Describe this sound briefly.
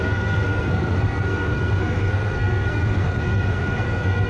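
Electric multiple-unit train running, heard from the motorman's cab: a steady rumble with a constant high whine.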